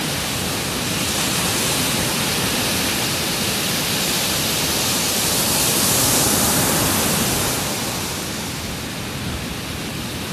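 Ocean surf breaking on a sandy beach: a steady rushing wash of waves that swells about five and a half seconds in as a wave breaks across the shore, then eases off.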